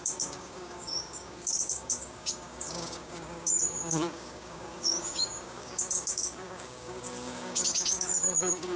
Gresham House, Calstock Rd, Gunnislake, UK - Wasps and Birds in an Apple Tree
In the garden of a 19th century mine captain's home in the Tamar Valley, there is an apple tree. I placed a ZOOM Q2HD microphone face-up underneath the tree.